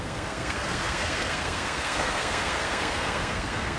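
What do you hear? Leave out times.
Small waves breaking and washing over rocks and pebbles along a bay shore, a continuous rushing surf that swells and eases, with wind buffeting the microphone as a low rumble.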